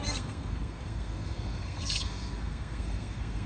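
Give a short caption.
Birds chirping.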